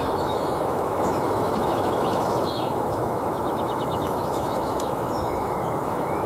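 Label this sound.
birds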